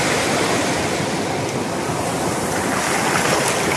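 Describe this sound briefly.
Surf on a sandy beach: waves breaking and their wash running up over the sand, a steady rush of water.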